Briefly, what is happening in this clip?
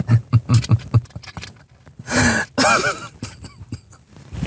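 Two men laughing hard in bursts, with wheezy breaths and coughs between the bouts.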